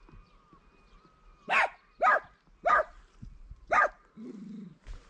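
Long-haired dachshund barking four times, short sharp barks about half a second to a second apart, directed at deer and not intimidating them at all.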